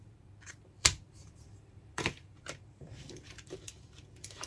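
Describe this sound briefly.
Felt-tip color pens being handled: light plastic clicks as a pen is capped and put back in its plastic case and another is taken out.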